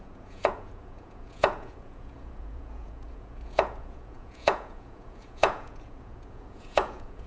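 Kitchen knife chopping skin-on pumpkin into large chunks on a plastic cutting board. There are seven sharp chops, roughly a second apart, with a two-second pause after the third.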